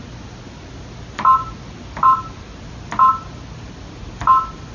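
Baby Lock Destiny II sewing and embroidery machine's touchscreen giving a short two-tone key beep each time a letter is tapped with a stylus; four beeps, irregularly spaced about a second apart, starting about one and a half seconds in.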